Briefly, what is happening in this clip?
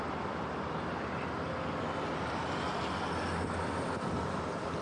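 A motor vehicle running steadily: a constant rush of engine and road noise with a low, even engine hum.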